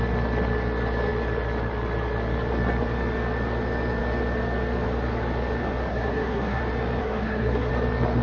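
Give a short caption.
Vittorazi Atom 80 single-cylinder two-stroke paramotor engine and propeller running at a steady cruise throttle in flight, with wind rushing past.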